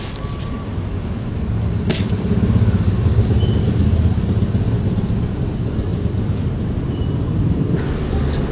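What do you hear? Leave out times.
Steady low rumble throughout.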